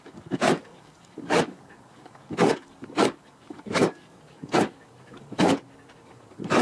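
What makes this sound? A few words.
power drill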